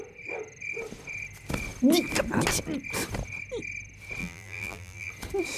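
Crickets chirping in a steady, even rhythm of about two to three chirps a second, with a few short, soft human vocal sounds and light knocks around the middle.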